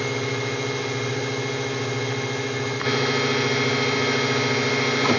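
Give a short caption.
Nespresso Vertuo coffee machine.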